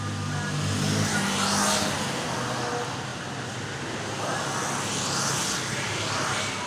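Road vehicles passing by, in swells of rushing noise about two seconds in and again twice near the end, over a low engine hum that fades after the first two seconds.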